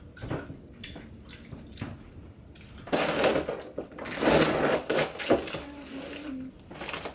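Rustling and scraping as a desk's cardboard box and packaging are handled, in two loud bursts a little after the middle, with a few scattered clicks before.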